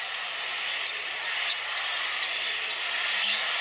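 Basketball arena crowd noise, steady and growing slightly louder, with a basketball being dribbled on the hardwood court.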